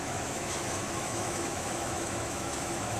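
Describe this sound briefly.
A hanger steak sizzling on the grate of a gas grill over the steady rush of the burners.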